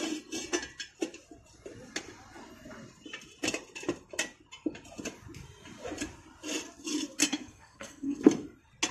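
Steel tyre lever clinking and scraping against a scooter's steel wheel rim in irregular metallic knocks, with a few sharper ones, as the tubeless tyre's bead is levered back onto the rim.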